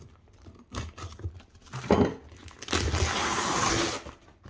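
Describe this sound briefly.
Parcel's brown paper and plastic wrapping being torn open and crumpled by hand.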